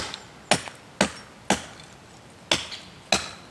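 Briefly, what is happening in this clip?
Hatchet chopping a branch laid across a fallen birch trunk.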